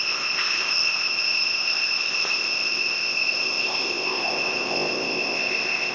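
Steady high-pitched buzzing drone of forest insects, unbroken and even in level, over faint background hiss.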